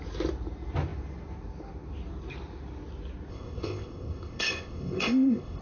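Eating at the table: a metal spoon clinking on a ceramic plate, with a few light clicks, then two sharp clinks about half a second apart near the end, the second accompanied by a short hum from the eater.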